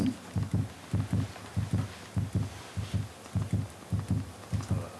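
Fingers tapping on a live microphone, a steady run of dull low thumps in quick pairs, about one pair every half second: a microphone check before the talk.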